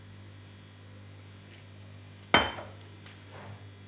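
Sharp glass clink with a short ring about two and a half seconds in, followed by a few lighter taps: the olive-oil bottle being set down after pouring and hands handling the glass jar of harissa.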